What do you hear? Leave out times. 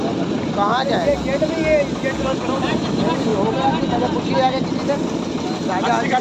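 A boat engine running steadily on the river, with people's voices chattering over it.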